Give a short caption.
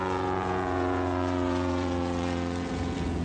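Van's RV-15 prototype, a single-engine propeller airplane, flying past.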